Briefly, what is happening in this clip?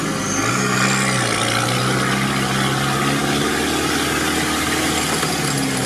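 Off-road 4x4's engine working through deep mud ruts, its revs rising and falling again and again, heard from on board the vehicle.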